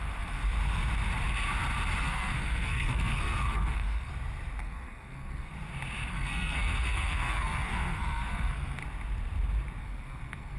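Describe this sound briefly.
Wind rushing over a paraglider's camera microphone in flight.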